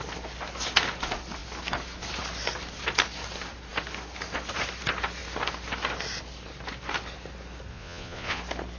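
Scattered, irregular clicks and rustles of handling noise at the meeting table, such as papers and objects being moved near the microphones, over a low steady hum.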